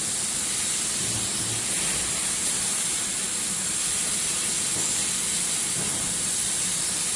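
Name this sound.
laser cutter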